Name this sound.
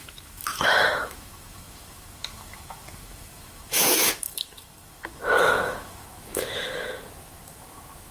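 sneeze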